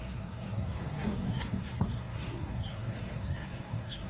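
Soft clicks and light handling noises from baby macaques picking up and eating fruit, with one sharper click a little past one and a half seconds in and a few faint high squeaks.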